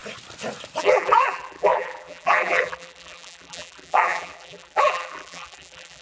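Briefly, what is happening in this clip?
Entlebucher Mountain Dogs barking in play, short barks in quick runs.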